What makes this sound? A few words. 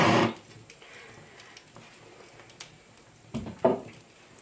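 fire blowing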